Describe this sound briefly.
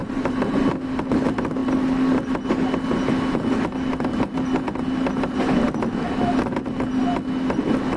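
Inside a moving electric train: steady running noise of wheels on rail, with a low hum held at one pitch.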